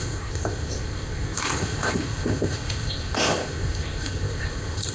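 Metal transmission parts and hand tools knocking and clacking on a steel workbench during an automatic transmission teardown. There are a few separate sharp knocks, the loudest about three and a half seconds in, over a steady low shop hum.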